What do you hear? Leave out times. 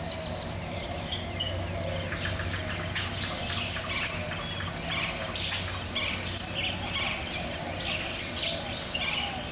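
Outdoor nature ambience.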